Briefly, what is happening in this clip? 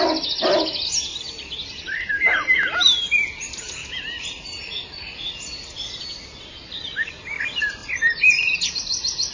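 Small birds chirping and calling, many short tweets overlapping.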